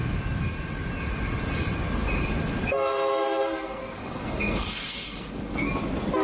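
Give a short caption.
Freight train's diesel locomotive passing with a steady low engine drone. Its multi-chime air horn sounds six blasts.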